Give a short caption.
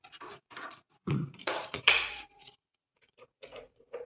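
Handling noise as tape is pulled and wrapped around wires on a plastic hair dryer: a string of short, irregular rustles and rips with a few soft knocks and brief pauses between them.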